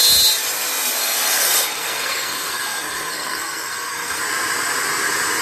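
DeWalt sliding compound miter saw cutting through a zebrawood board. The loud cut ends about one and a half seconds in, and the blade keeps spinning more quietly, its pitch starting to fall near the end. The blade is dirty and worn out, and it leaves burn marks in the hard zebrawood.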